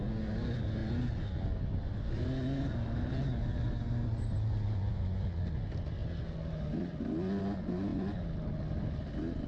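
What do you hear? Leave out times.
300 cc fuel-injected two-stroke enduro motorcycle ridden hard around a dirt track, the engine revving up and dropping back over and over as it is worked through the gears, to clear out sour two-stroke buildup. Wind rushes over the handlebar-mounted microphone.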